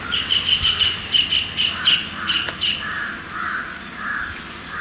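Birds calling: a quick run of high, sharp chirps about five a second for the first three seconds, overlapped and followed by a slower series of lower, rougher calls about every half second.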